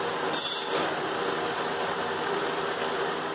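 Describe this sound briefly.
Chicken pieces frying in oil in an aluminium pan, bubbling steadily under a constant low hum.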